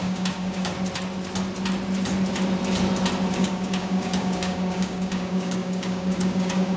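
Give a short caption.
Automatic vertical pouch-packing machine running: a steady electric hum under a fast, even clatter of its mechanism.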